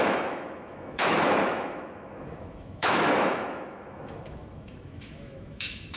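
Three pistol shots, spaced about one and a half to two seconds apart, each followed by a long echo off the concrete walls of an indoor range; a few fainter sharp knocks follow near the end.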